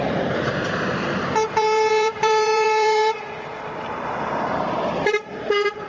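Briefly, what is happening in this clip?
Heavy trucks driving past in a convoy, with engine and tyre noise, sounding their air horns.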